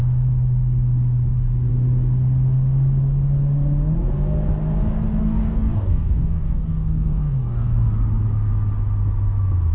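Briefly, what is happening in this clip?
Modified Audi S3's turbocharged four-cylinder engine heard from inside the cabin while driving. Its pitch climbs under acceleration and drops sharply at several gear changes, holding steady between them.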